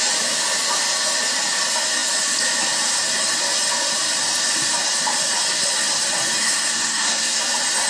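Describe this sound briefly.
Water running from a bathroom tap into a sink.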